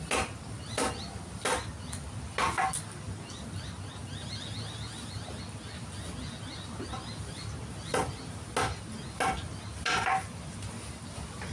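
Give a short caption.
A mallet driving a chisel into a eucalyptus forest red gum didgeridoo, giving sharp knocks on the wood. The knocks come in three bouts.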